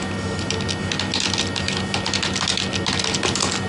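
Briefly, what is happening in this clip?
Typing on a keyboard: quick, irregular key clicks coming in short bursts, faint, with a low steady electrical hum underneath.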